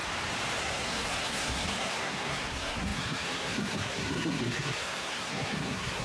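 Steady rain drumming on a canopy tent overhead, with a few louder, irregular low rustles in the middle.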